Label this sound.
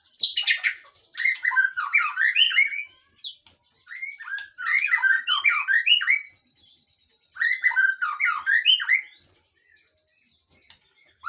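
songbird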